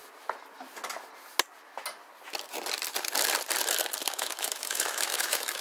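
Close rustling and crinkling, with two sharp clicks about a half and one and a half seconds in, then a denser crackling rustle from about two and a half seconds in.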